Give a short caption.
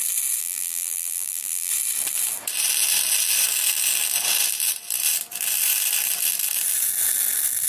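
Welding arc crackling and hissing in spurts on the mower deck's steel, stopping and restarting a few times.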